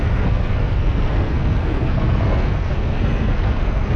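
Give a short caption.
Wind rushing over the microphone of a moving motorbike.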